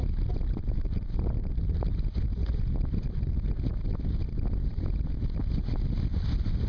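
Wind rumbling steadily on the microphone of a Sunfish sailboat under way, with water rushing along the hull.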